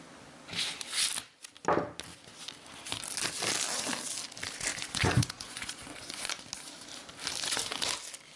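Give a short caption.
Plastic shrink-wrap being peeled off a vinyl LP sleeve.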